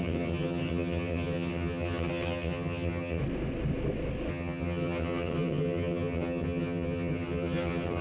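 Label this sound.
outboard motor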